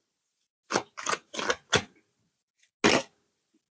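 Tarot deck being handled: a quick run of short, soft card clicks and rustles between about one and two seconds in, then one louder snap just after three seconds as a card is pulled from the deck.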